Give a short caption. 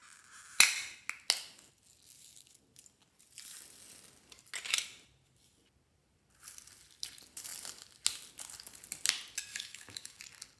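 Hands breaking up and working slime add-ins over a glass bowl: irregular crinkling, crackling and crunching in short bouts, with a few sharp clicks.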